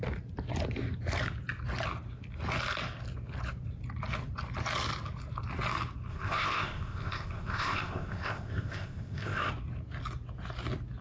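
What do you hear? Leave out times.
Basset hound crunching and chewing romaine lettuce leaves.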